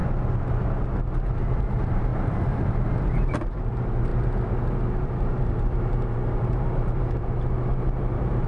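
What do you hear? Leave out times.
In-cabin noise of a 1991 Subaru Sambar Dias II kei van cruising at about 50 mph: a steady drone from the rear-mounted supercharged engine, mixed with road and tyre noise.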